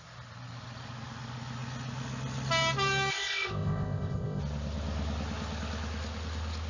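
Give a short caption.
Scania articulated truck approaching under power, its engine note rising and dipping as it shifts gears and getting steadily louder.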